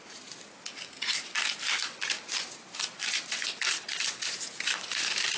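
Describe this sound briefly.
A tarot deck being shuffled by hand.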